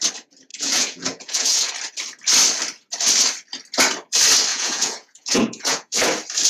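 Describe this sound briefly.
Thin plastic carry bag crinkling and rustling loudly as it is handled and pulled open, in a dozen or so separate bursts of crackle.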